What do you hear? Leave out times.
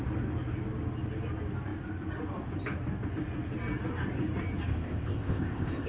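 Disneyland Resort Line modernised electric train running along the track, heard from inside the front car as a steady rumble and low hum of wheels and traction gear.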